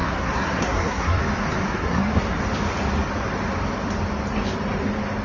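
Cabin running noise of a Siemens U2 light rail car under way: a steady rumble with a constant low hum and a few faint clicks.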